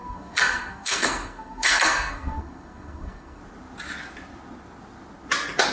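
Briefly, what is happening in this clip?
Sharp taps and clicks from a kitten batting at a hanging network cable.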